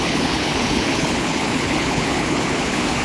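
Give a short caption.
Steady rush of falling water from a mountain waterfall or creek.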